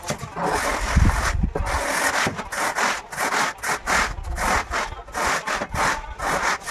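A hand tool scraped back and forth over a sand-and-cement floor screed in quick, regular strokes, about two to three a second.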